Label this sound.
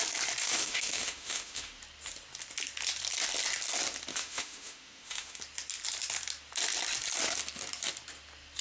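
card pack wrapper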